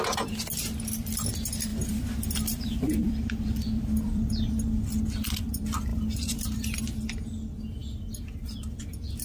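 Scattered light clicks and clinks of a spoon against a bowl and plate as chutney is spooned onto burger buns, over a steady low hum.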